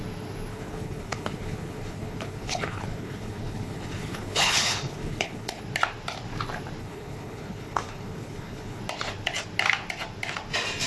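A metal spoon scraping and clinking against a bowl and a plastic takeaway tray as thick hummus is scooped out and spread. There are scattered clicks and a few short scrapes over a steady low background hum.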